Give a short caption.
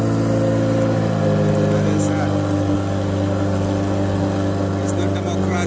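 A wooden river boat's motor running steadily under way.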